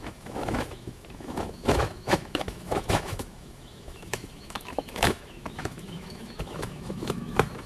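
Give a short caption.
A large sheet of birch bark crackling and rustling as it is peeled and pulled away from a birch trunk, with many sharp snaps and a flapping rustle as the stiff sheet is handled.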